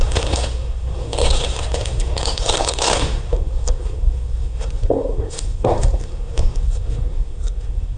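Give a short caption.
Hands working potting soil in around moss in a terrarium: uneven rustling and crunching, with a few sharp clicks.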